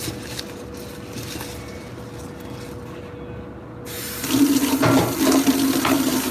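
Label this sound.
water tap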